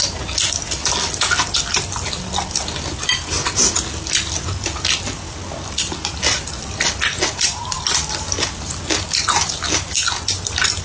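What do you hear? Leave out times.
Close-up eating: wooden chopsticks clicking and scraping on a plate, with chewing in between, in many irregular sharp clicks.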